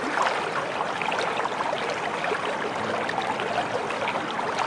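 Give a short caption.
Small waterfall with water splashing and trickling steadily, full of small, quick splashes.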